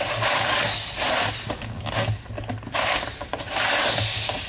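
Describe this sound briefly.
A hand-turned circle cutter.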